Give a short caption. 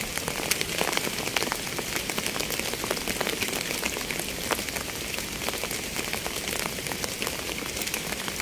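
Steady rainfall: a constant hiss with many separate drops ticking through it, unchanging throughout.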